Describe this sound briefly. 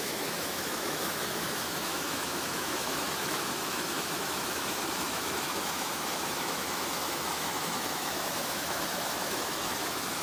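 Shallow rocky stream rushing and trickling steadily over stones.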